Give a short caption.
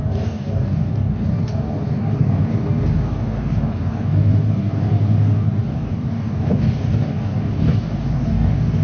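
City bus driving, heard from inside the cabin: a steady low rumble of drivetrain and road, with faint whines that rise and fall as it speeds up and slows, and scattered rattles and clicks.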